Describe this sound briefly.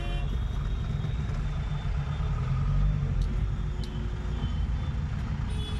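City traffic heard from inside a taxi: a steady low engine and road rumble.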